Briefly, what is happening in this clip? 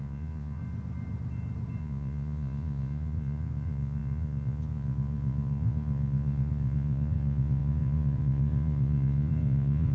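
BNSF ES44C4 diesel locomotive's GE V12 engine running under power, its low rumble building steadily as it approaches and passes.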